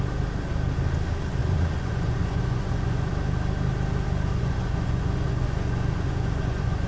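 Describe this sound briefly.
Steady low hum of a car engine idling, heard from inside the cabin.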